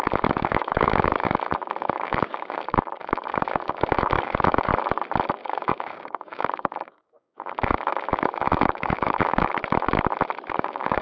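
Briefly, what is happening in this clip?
Onboard sound of a JJRC Q76 4WD RC car driving: its small electric motors and gears whirring under a dense rattle and crackle from the wheels on gravel and concrete, heard from a camera mounted on the car.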